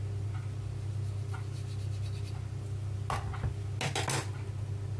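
Scissors and vitamin E gel capsules being handled over a plastic bowl: faint scratching, then one sharp click a little over three seconds in and a quick run of three louder clicks about four seconds in, as the capsule tips are snipped and the capsules squeezed out. A steady low hum runs underneath.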